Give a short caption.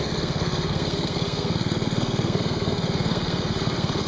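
Single-cylinder four-stroke go-kart engine running steadily at speed, heard up close from the kart, with a rapid even firing beat.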